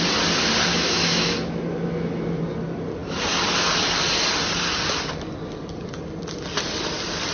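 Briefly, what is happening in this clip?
Breath blown through a straw into a foil balloon's valve: about six long airy puffs with short pauses between, the foil crinkling as the balloon fills.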